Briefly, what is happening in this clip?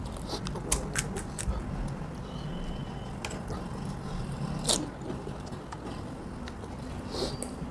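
Crisp pani puri shells being cracked open and crunched: scattered short, sharp crackles and clicks that come in several clusters, with faint chewing between them.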